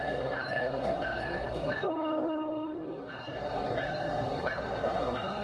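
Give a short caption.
NJ Transit commuter train pulling into the station.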